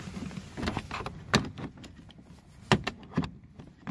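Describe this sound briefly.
Plastic trim pry tool clicking and scraping against the plastic door-handle bezel of a Ram 1500's door panel: a string of irregular sharp clicks and taps with light scraping between them.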